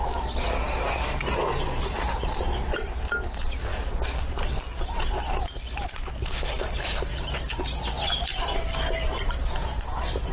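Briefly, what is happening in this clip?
Utensils clicking and clinking against cookware and dishes, many short sharp knocks in an uneven patter.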